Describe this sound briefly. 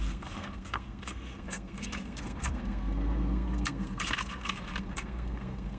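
Scattered small clicks and crinkles of plastic being handled: a takeout bento container and a plastic soda bottle whose cap is twisted open, with a steady low rumble underneath.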